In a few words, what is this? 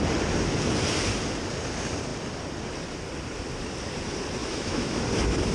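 surf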